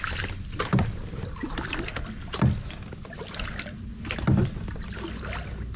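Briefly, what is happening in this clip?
Double-bladed kayak paddle stroking through river water.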